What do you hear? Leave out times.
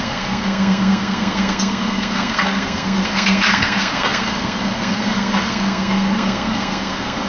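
A steady low room hum.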